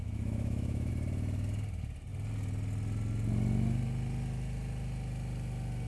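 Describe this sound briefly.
Motorcycle engine heard from the rider's seat while riding up a mountain road.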